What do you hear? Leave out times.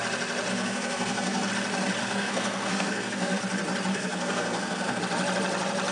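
Wood lathe running while a turning tool cuts into a spinning wooden bowl: a steady, rough cutting noise over the lathe's low hum.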